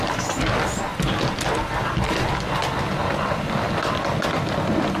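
HO-scale model train rolling along the track, heard from a camera on the lead flatcar: a steady low running noise with irregular sharp clicks as the small wheels cross rail joints and turnouts.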